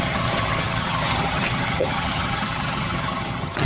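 Car idling with a steady low hum heard through the open driver's door, then a loud thump near the end as the car door is pulled shut, after which the hum is quieter.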